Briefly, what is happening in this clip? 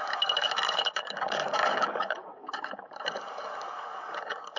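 Scuba diver breathing underwater through a regulator.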